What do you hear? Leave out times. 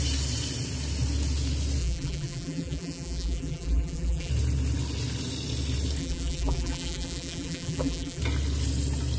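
Wagyu New York strip steak searing with garlic cloves in oil and butter in a nonstick pan.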